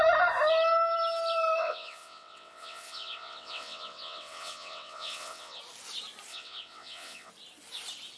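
A rooster crows loudly for about two seconds. A fainter crow and the short chirps of small birds follow behind it.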